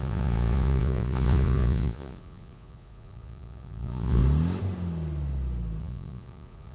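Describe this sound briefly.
Off-road buggy's engine revving up and down repeatedly as it is driven between trees.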